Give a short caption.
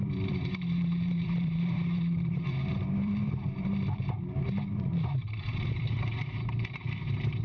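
Race car engine heard from inside the stripped, caged cabin, running loud and hard under load.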